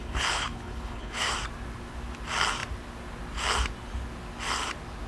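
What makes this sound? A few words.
knife sharpener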